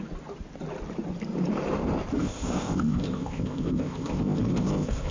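Small waves slapping irregularly against a small aluminium boat's hull, with light wind on the microphone; the slapping picks up about one and a half seconds in.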